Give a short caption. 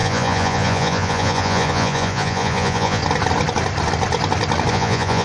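Hot rod roadster's engine idling steadily and loudly, with other car engines running close by.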